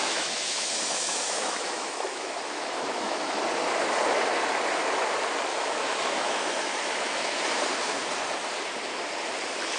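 Surf washing up a sandy cove among boulders: a steady rushing hiss of breaking and receding foam that swells slightly about halfway through.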